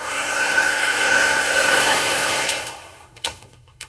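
Craft heat tool (embossing heat gun) drying freshly stamped ink. It clicks on, its fan whine rises quickly to a steady pitch and runs for about two and a half seconds, then winds down after it is switched off, with a click near the end.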